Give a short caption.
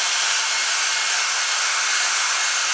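Handheld hair dryer running steadily at close range, blowing over a squirrel mount's fur to fluff it: an even rush of air with a thin, steady high whine.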